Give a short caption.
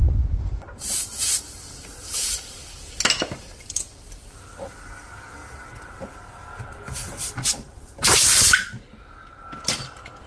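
Steel rasp tool worked in and out of a puncture hole in a car tire's tread, scraping against the rubber to clean and enlarge the hole before plugging. A few separate scrapes come first.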